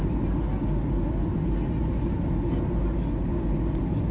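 Jet airliner cabin noise heard at a window seat in flight: a steady, deep rumble of the engines and rushing air, with a faint steady hum above it.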